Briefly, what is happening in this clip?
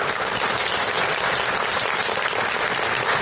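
Crowd applauding, many hands clapping at a steady level.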